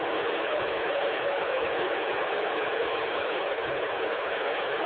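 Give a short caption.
Steady shortwave static hiss from a QODOSEN DX-286 portable radio's speaker, tuned to a weak indoor signal at 11780 kHz, with little of the broadcast getting through the noise.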